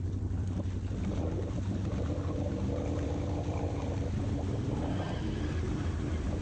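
ATV engines running, with a constant low hum throughout. From about a second in, a higher engine note wavers up and down as the quad ahead works through deep muddy water.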